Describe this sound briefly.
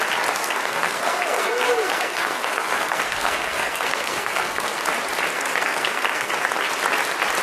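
Theatre audience applauding steadily, dense clapping throughout, with a few voices calling out now and then among it.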